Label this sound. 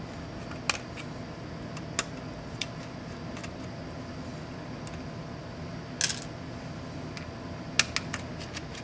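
laptop parts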